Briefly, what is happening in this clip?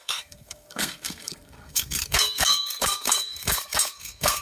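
Gunfire at a cowboy action shooting stage with steel targets ringing.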